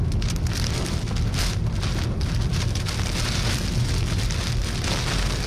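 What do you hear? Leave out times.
Rain falling on a moving car's roof and windshield, heard from inside the cabin over a steady low road and engine rumble.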